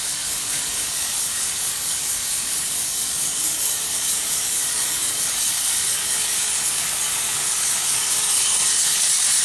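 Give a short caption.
Pressure washer spraying a masonry wall.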